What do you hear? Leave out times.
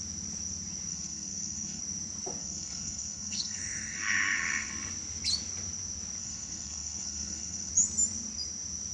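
Steady high-pitched insect trilling that runs on without a break.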